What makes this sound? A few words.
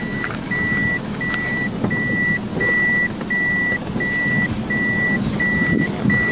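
reversing beeper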